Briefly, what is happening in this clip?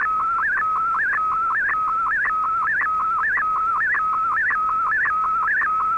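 Shortwave radio picture transmission decoded by Fldigi.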